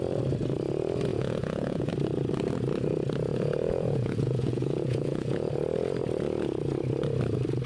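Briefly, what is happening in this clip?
Small 110 cc pit bike engine running steadily while the bike is ridden over rough trail, with constant clattering and scraping from the bike over the rough ground.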